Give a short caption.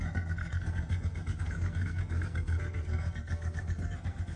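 1979 Chevrolet Caprice Classic's engine running steadily with a low exhaust note at the tailpipe.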